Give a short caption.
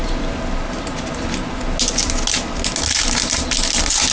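Baseball card pack wrapper crinkling and tearing as the pack is torn open by hand.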